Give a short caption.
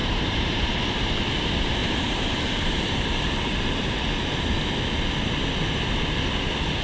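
Steady rushing of river water pouring over a spillway, mixed with wind on the microphone.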